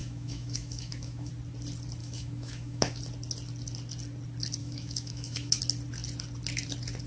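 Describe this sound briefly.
French bulldog chewing and gnawing a dried mini pork trotter treat: faint, irregular crunching and clicking bites, with a low steady hum underneath.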